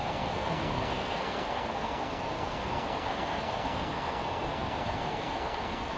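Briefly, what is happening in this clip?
Glacial meltwater river rushing over boulders, a steady loud rush of white water.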